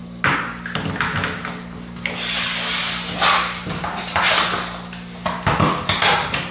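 One-handed bar clamps being handled and clamped onto the edge of a door panel: irregular clicks, knocks and a short scrape, with a quick run of clicks near the end as a clamp is squeezed tight. A steady low hum sits underneath.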